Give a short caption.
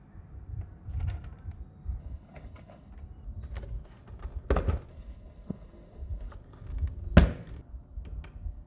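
Handling noise from a small plastic desktop evaporative air cooler and its packaging.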